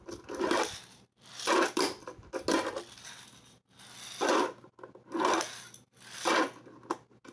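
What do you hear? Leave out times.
Tech Deck fingerboard run by fingers along a ramp and a hard floor: its small wheels roll in short runs and the board clacks, about eight passes in a row after an opening click.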